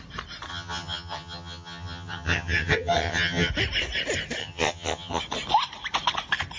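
People laughing in quick, breathy pulses, growing louder from about two and a half seconds in.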